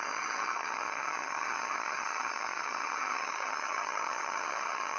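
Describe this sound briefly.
FireMaple X3 gas canister stove burning at full, a steady even hiss from the burner, with half a litre of water boiling in the pot on top.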